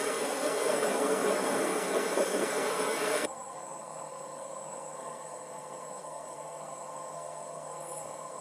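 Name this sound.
lathe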